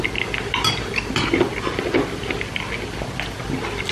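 Metal spoon clinking and scraping against a glass bowl of bean soup, a few sharp clinks among quieter sounds of eating.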